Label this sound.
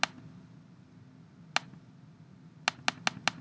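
computer mouse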